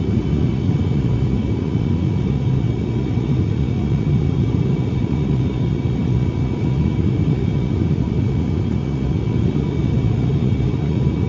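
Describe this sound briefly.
Cabin noise inside an ATR turboprop airliner descending low on approach: a steady low rumble from its propellers and engines, with faint constant tones above it.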